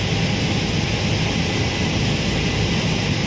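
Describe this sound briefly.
Helicopter engine and rotor noise heard from inside the cabin in flight: a loud, steady hum that holds the same level throughout.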